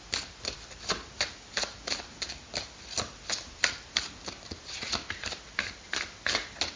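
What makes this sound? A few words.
playing cards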